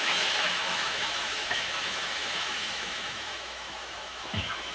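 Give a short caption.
Spice masala dropped into hot oil in a kadhai: a loud sizzle and hiss that slowly dies down as it fries.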